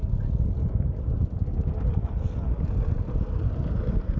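Wind buffeting the microphone in a steady, loud low rumble, over the small outboard motor of a fishing boat running underway.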